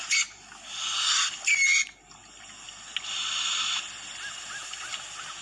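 Asian palm civet (musang pandan) calling: two sharp screeches about a second and a half apart, the second longer and ending in a short high squeal, over a steady hiss.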